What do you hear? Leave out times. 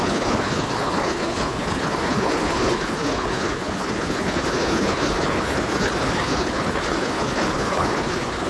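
Loud, steady rush of river water pouring over a low weir and churning around rocks.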